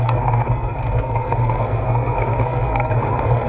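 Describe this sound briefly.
Steady wind and road rumble on a handlebar-mounted GoPro as the bicycle rolls along a paved path, with a few short knocks from bumps in the path.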